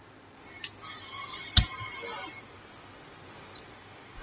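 Three sharp clicks of computer keys while text is being edited, the middle one the loudest, with a faint thin tone of about a second and a half in the background between them.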